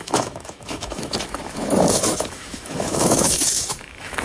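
Metal tools and small metal parts clinking and rattling as they are handled, in irregular bursts, loudest about two-thirds of the way through.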